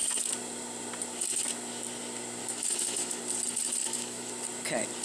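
Sewing machine edge-stitching a welt pocket: several short runs of rapid needle clatter over a steady motor hum.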